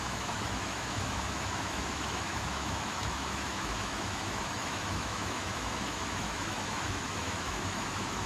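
Mountain stream rushing steadily over boulders.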